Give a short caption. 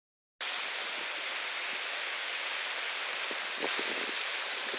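Steady rushing of the 53 m Polska Skakavica waterfall, with a few brief bumps on the microphone and one sharp click.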